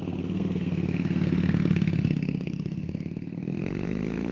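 Harley-Davidson Street Bob's air-cooled 103 cubic inch Twin Cam V-twin engine running, growing louder over the first two seconds, then rising in pitch as it revs up near the end.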